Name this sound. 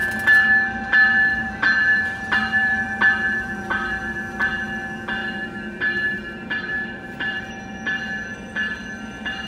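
crossing bell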